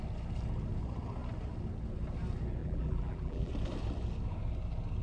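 Steady low rumble of a charter fishing boat's engine running, with wind buffeting the microphone and sea water washing along the hull.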